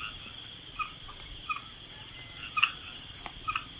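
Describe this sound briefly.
Frogs calling in a rice paddy over a steady high insect drone.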